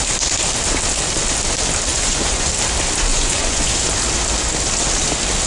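Light rain falling on a parked scooter and into puddles: a faint, even hiss with scattered drop ticks, cut off suddenly just before the end.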